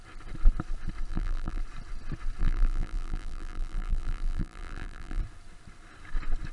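Metal sand scoop digging into the sand and being lifted full, a run of irregular scrapes and knocks over a low water rumble, muffled by the camera's waterproof housing.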